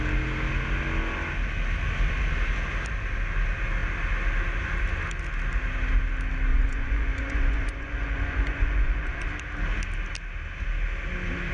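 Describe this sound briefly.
Dodge Viper ACR's 8.4-litre V10 under hard acceleration on track, heard from a low front-splitter mount under heavy wind and road rush. The engine note climbs several times and falls back between pulls as the car shifts and brakes.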